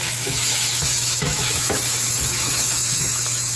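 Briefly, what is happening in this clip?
Salmon fillets sizzling in hot olive oil and butter in a stainless steel pan.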